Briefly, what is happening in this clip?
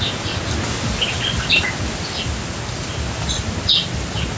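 Small birds chirping in short, scattered calls.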